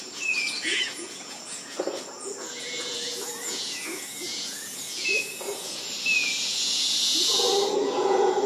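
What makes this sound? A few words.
birds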